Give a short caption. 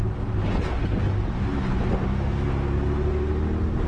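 Off-road four-wheel-drive vehicle driving on a sand track, heard from outside on its body: engine running with tyre and wind noise.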